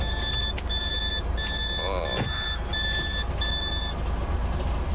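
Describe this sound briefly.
DAF XF 510 truck's diesel engine running with a steady low rumble.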